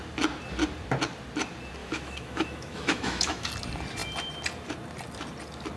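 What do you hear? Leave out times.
Eating sounds.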